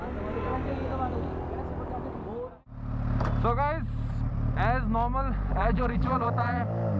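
Kawasaki H2 SX's supercharged inline-four motorcycle engine idling steadily, then given a few throttle blips near the end, the revs rising and falling each time. Men's voices talk over it.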